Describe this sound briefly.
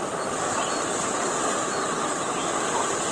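Steady outdoor ambience of distant wildlife chorus, with a few faint, short bird chirps.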